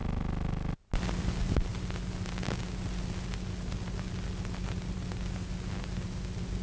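Steady hiss and hum of an old film-transfer soundtrack, cut by a brief dropout about half a second in and followed by a sharp pop.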